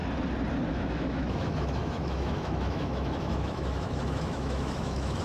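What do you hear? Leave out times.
Farm tractor engines running steadily around the silage pile, with an old Farmall tractor running the conveyor that carries chopped corn silage up onto the pile.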